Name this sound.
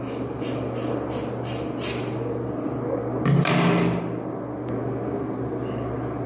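scissors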